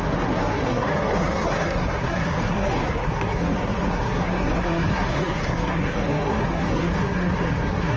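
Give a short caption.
Honda motorcycle engine running steadily under the rider, with wind and road noise and the sound of surrounding street traffic.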